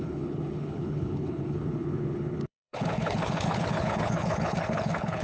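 Low, steady rumble of a car cabin on a dirt road. After a sudden cut about two and a half seconds in, a Yanmar 8 hp single-cylinder diesel on a converted walk-behind tractor runs with a fast, even beat.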